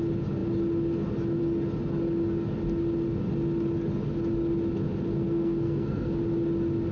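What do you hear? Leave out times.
Cabin noise inside a McDonnell Douglas MD-11 rolling along the ground after landing: a steady, loud low rumble.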